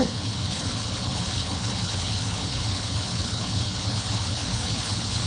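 Rib eye steaks sizzling in a frying pan over a gas burner on full flame: a steady frying hiss with a steady low rumble underneath, the meat searing at high heat.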